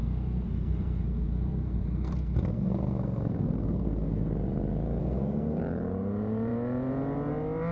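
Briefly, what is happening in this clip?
Yamaha MT-09 three-cylinder motorcycle engine running at a steady, unchanging pitch.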